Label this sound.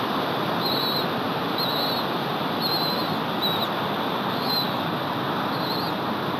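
eaglet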